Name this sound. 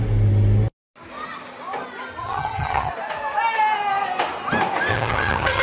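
voices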